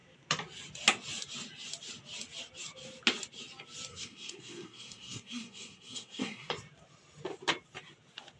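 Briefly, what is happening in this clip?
Stainless-steel rolling pin rolling paratha dough flat on a stone counter: a repeated rubbing back and forth.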